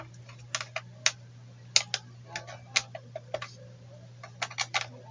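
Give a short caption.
Irregular small clicks and taps of a wired mouse and its USB plug being handled and pushed into a laptop's USB port, over a low steady hum.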